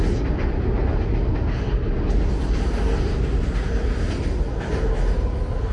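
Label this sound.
elevated train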